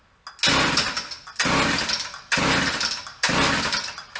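Homelite Super XL Automatic two-stroke chainsaw being pull-started with the throttle held open: five hard pulls of the recoil starter, about one a second, the engine cranking over each time without catching.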